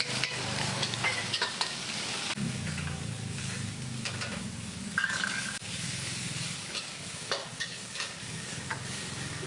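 Seafood fried rice sizzling in a wok while a metal ladle and spatula scrape and clack against the pan as the rice is tossed and stirred.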